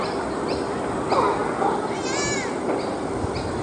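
Birds calling outdoors: a string of short, high chirps about twice a second, and about two seconds in one louder, arched, mewing call.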